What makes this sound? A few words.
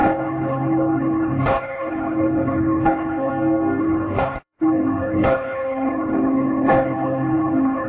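church bell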